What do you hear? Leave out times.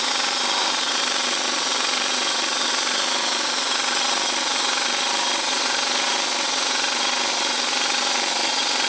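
Air-powered butterfly impact wrench running with a tap in its holder, cutting threads into 6061 aluminium extrusion.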